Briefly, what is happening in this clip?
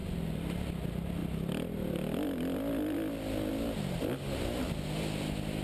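250cc motocross bike engine revving hard and backing off again and again as it is ridden around the track, its pitch climbing and dropping through the gears, heard on board with a rush of wind and dirt noise.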